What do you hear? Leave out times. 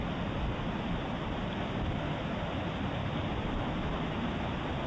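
River Okement in full spate.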